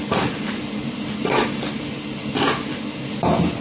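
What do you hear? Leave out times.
Saucepan of apple and banana pieces cooking in butter on an electric hotplate.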